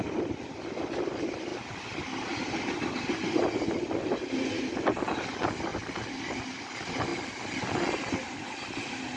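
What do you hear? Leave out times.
Container wagons of a freight train rolling past close by. It is a steady rumble with repeated clicks as the wheels run over the rail joints.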